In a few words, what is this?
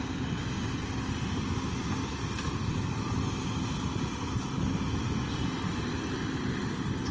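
excavator engine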